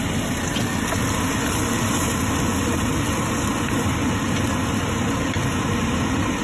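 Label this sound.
kitchen tap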